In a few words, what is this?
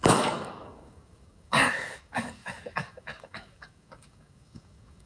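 campfire bang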